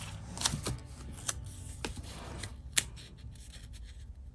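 Hands handling stickers and paper planner pages: light paper rustling with a few small sharp clicks and taps, the sharpest about two and a half seconds in.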